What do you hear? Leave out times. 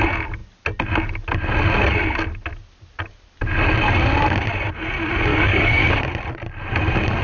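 Radio-controlled car driving over a hardwood floor, its motor, gears and wheels heard up close from on board.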